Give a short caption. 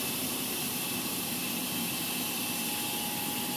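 Large wood-cutting band saw running through a poplar log, a loud steady hiss.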